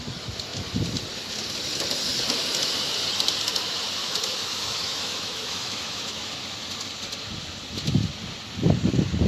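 Miniature model passenger train running past on its track: a hissing rush of wheels and motor swells over the first couple of seconds, peaks, then fades away as the train disappears into the tunnel. Low thumps of wind buffeting the microphone near the end.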